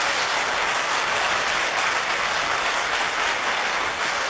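Audience applauding: a steady clatter of many hands clapping that slowly tapers off.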